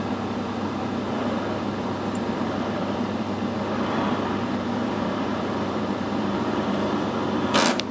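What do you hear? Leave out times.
Metal lathe running while screw-cutting a BSP thread in a brass fitting: a steady motor and gear hum with the tool cutting. There are a few sharp knocks.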